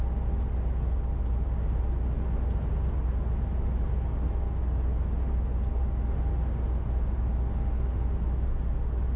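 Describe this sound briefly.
Steady low drone of a MAN truck's diesel engine and tyre and road noise, heard from inside the cab while cruising at constant speed.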